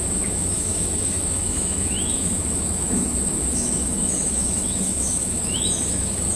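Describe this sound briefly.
Insects buzzing steadily on one high tone, with scattered short rising chirps over a faint low background hum of the outdoors.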